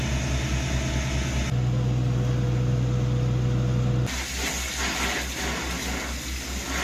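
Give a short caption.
Fire truck's diesel engine running steadily with a low, even throb.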